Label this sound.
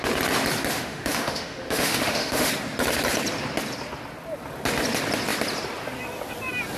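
police siren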